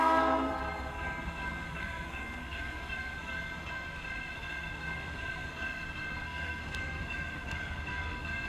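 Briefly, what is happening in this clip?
GE B23-7 diesel locomotive sounding its air horn.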